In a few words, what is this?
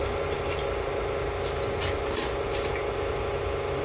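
knife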